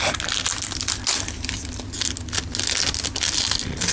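A Panini Adrenalyn XL foil trading-card pack being torn open and crinkled by hand: an irregular run of small sharp crinkles, with one louder crack about a second in.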